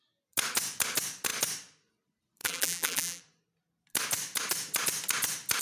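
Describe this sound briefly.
Staple gun driving staples through upholstery fabric into a wooden chair frame: sharp shots, some single and some in quick bursts of three to six.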